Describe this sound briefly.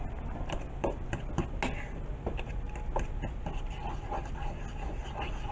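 Fork scraping and clinking against a ceramic bowl while mixing mashed banana and egg into batter.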